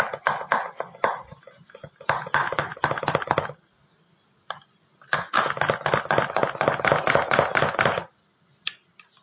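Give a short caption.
Thin metal knife scraping and clicking around the inside of a round metal cake tin, loosening a steamed apem cake.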